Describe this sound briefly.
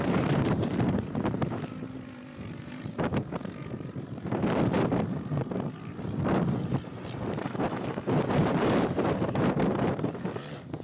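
Quad (ATV) engine revving hard on a sand dune.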